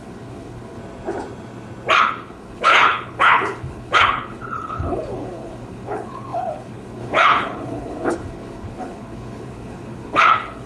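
Maltese barking in short sharp barks: four in quick succession about one and a half seconds in, then single barks near the middle and near the end, with a few faint whines that fall in pitch in between.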